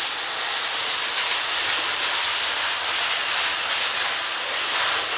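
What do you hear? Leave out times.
A steady, loud hiss of rushing noise with no clear pitch.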